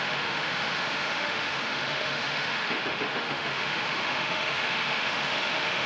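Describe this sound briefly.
Jet airliner engines running steadily, a constant rushing noise with a faint tone held underneath.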